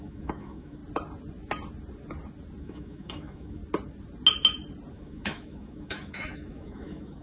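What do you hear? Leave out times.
Metal spoon tapping and clinking against a small ceramic bowl and a glass mixing bowl while flour is spooned out: scattered light taps.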